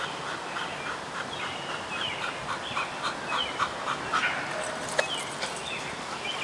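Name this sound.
dog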